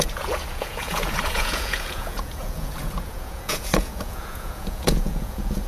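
Wind rumbling on the microphone, broken by several short sharp splashes as a hooked trout thrashes at the surface.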